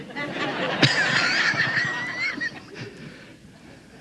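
A crowd of people laughing, with one high, wavering laugh rising above the rest for a second or two, then dying away.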